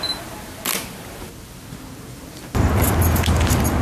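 A single camera shutter click about a second in. Past the middle it gives way to steady outdoor background noise with a low hum.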